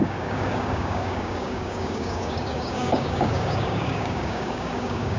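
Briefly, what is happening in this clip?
A bee package box knocked against the hive several times to shake the bees out.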